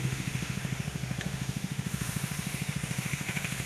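Engine-driven power sprayer of the car-wash kind running steadily under load while it pumps pesticide through a long hose to a spray lance. The engine gives a rapid, even pulsing.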